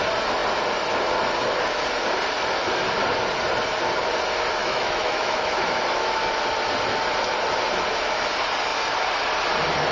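Oxy-fuel cutting torch burning through steel supports under a ship's hull on the slipway before launch, giving a steady loud hiss with a faint steady tone in it.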